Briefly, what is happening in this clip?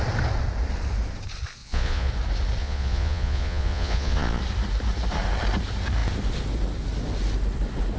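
Loaded gear sled (pulk) sliding over snow, its hull scraping and hissing, heard from a camera riding on the sled with heavy rumble and wind buffeting on the microphone.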